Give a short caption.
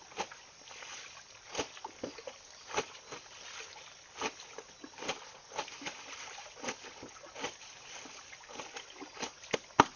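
Wet clothes being hand-washed on a wooden plank beside a stream: a steady water trickle throughout.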